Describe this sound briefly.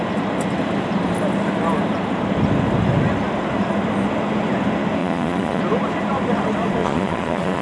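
Steady low engine noise from idling military armoured vehicles, with indistinct voices in the background.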